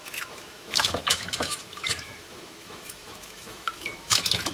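Water splashing and dripping in a basin as food is washed and scraped by hand, with irregular clinks of a metal knife against a steel pot.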